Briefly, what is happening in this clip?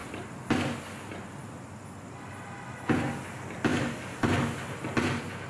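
A Black Cat Color War 48-shot firework cake firing shot after shot.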